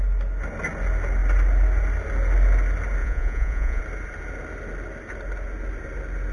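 Cat wheeled skid steer's diesel engine running with a heavy low rumble, its level swelling and easing without stopping.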